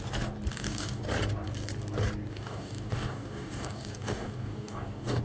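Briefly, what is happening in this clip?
Thick white clay slime being kneaded, squeezed and stretched by hand: a dense run of irregular crackles and sticky tearing sounds as it folds and pulls apart, with a few louder pops.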